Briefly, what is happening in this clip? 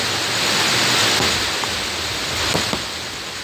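Steady rain falling on wet bare ground and shallow puddles, with scattered sharper drop splashes.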